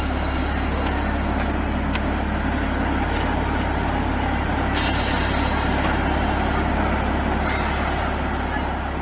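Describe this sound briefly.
Mk45 narrow-gauge diesel locomotive idling with a steady low drone, while compressed air hisses in several bursts.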